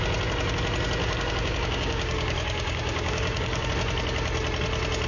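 Gasoline engine of an old John Deere crawler dozer running steadily, its even firing beat unbroken.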